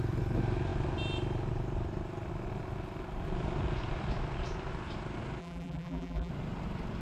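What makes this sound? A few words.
motorbike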